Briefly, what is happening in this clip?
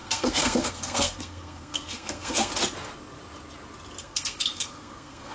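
A stapled cardboard box being worked open by hand: short bursts of scraping, rustling and clicks from the flaps and staples, in three or four separate spells.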